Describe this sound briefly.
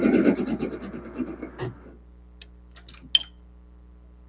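Import bench lathe running a light spring pass, its gear train and feed clattering rapidly.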